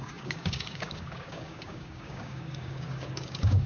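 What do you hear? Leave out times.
Steady low electric hum aboard a bass boat.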